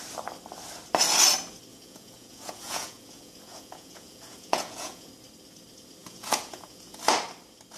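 Chef's knife chopping through raw carrot onto a cutting board: about eight separate, irregularly spaced strokes, with a longer, louder one about a second in.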